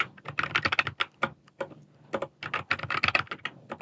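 Typing on a computer keyboard: quick runs of keystrokes in several bursts with brief pauses between them.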